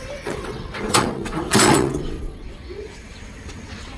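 Metal gate being opened: a knock about a second in, then a louder metal clank with a short ring a little under two seconds in.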